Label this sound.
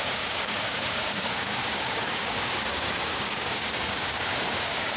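river cascade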